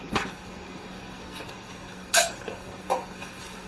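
Close-up eating sounds: three short, sharp wet smacks of chewing at uneven intervals, over a faint steady hum.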